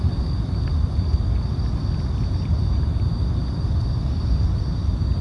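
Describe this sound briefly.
Night insects chirring in a steady, continuous high trill over a low background rumble, with a few faint clicks.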